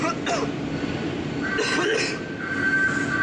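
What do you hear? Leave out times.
A man coughing into his hand after eating an extremely hot pepper chip.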